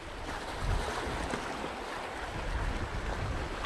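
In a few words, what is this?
water lapping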